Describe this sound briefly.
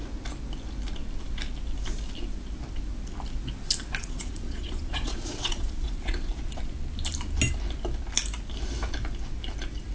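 Close-miked chewing of soft potato-and-cheese gratin, with short clinks and scrapes of a metal fork on a ceramic plate scattered throughout.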